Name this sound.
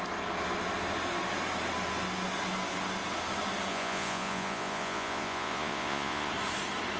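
freight train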